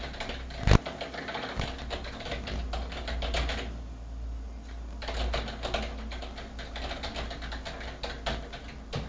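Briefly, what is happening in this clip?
Typing: rapid, irregular key clicks.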